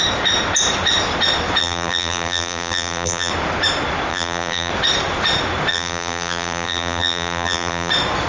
Seriema bird on early (sunny) morning in the interior of Minas Gerais, Brazil.